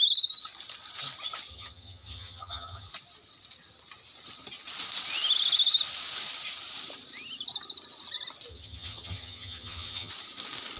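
An animal gives three short, high-pitched calls that rise in pitch: loud right at the start and again about five seconds in, fainter shortly after, over a steady high hiss. A single sharp thump comes near the end.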